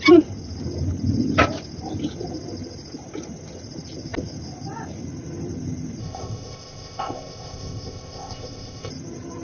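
Crickets chirping steadily in a high, rapidly pulsing trill.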